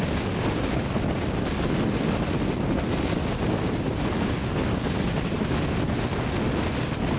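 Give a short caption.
Steady rushing wind noise on the microphone mixed with the road noise of a car driving at highway speed, deep and even, with no change throughout.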